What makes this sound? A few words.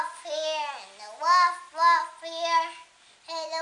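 child singing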